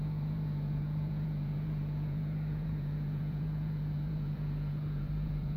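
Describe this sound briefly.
Aquarium filter pump running with a steady low hum.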